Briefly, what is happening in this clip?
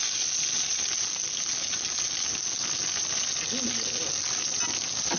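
Battered squid rings deep-frying in oil in a frying pan.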